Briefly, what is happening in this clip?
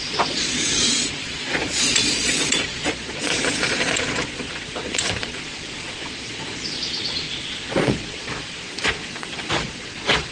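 Scattered metallic clinks and scrapes of hand tools working on a rusty Jeep Dana 30 front wheel hub and steering knuckle.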